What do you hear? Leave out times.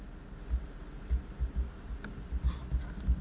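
Irregular low thumps and rumble on a handheld camcorder's microphone.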